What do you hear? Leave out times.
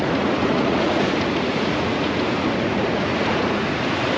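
Ocean surf: a steady rush of waves breaking and washing up a beach.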